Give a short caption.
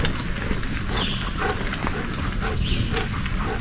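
Bicycle rolling along a dirt forest trail: a steady low rumble of tyres and air on the microphone, with scattered small clicks and rattles from bumps. A continuous high-pitched whine runs over it.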